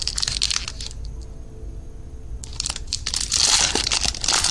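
Foil wrapper of a baseball card pack being torn open and crinkled by hand. It crackles for about a second, goes quiet briefly, then gives a longer, louder spell of tearing and crinkling.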